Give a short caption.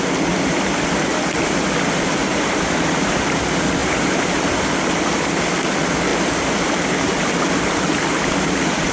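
Steady rush of a shallow rocky mountain stream, with water pouring over a low concrete weir.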